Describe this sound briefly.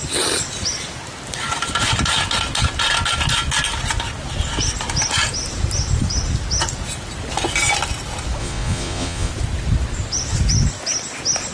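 Metal clicks, knocks and clatter as a hurricane lantern is handled and worked on by hand.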